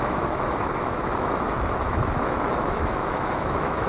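Heavy rain falling steadily, a dense even hiss without a break.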